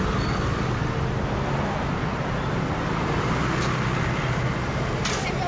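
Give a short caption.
Busy city street.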